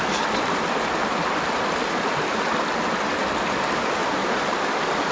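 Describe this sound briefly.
Shallow mountain stream running steadily over stones and rocks, an even, unbroken rush of water.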